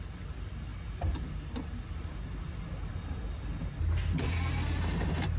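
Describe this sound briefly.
A few light knocks from handling plastic trim.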